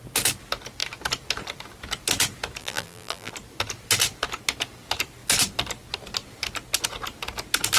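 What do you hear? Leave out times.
Typing on a computer keyboard: irregular key taps, with a handful of louder, sharper keystrokes scattered through.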